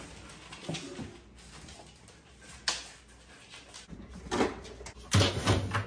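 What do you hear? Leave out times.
Irregular clunks, knocks and rattles as a dog opens a refrigerator and rummages among its shelves and door bins.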